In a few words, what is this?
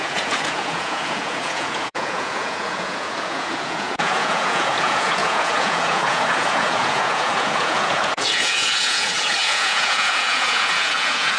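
frying fish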